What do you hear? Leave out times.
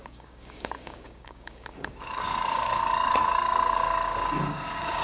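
Light, irregular clinks of a stirrer against a small glass bowl as paint is mixed with flow aid.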